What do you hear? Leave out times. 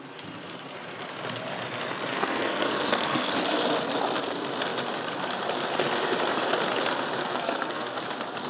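Lionel O-gauge toy train running on three-rail track: a steady rumble and clatter of wheels and motor.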